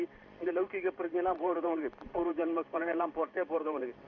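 Speech only: a man speaking, with brief pauses between phrases.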